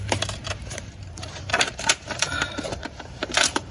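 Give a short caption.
Irregular sharp clicks and knocks of hardware and car parts being handled while the parking lamp assembly is bolted on from under the car.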